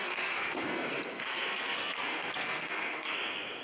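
Table tennis ball tapping a few times at irregular intervals between points, over a steady wash of noise that slowly fades.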